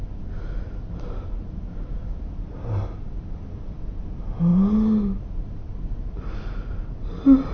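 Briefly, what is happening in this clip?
A man crying quietly.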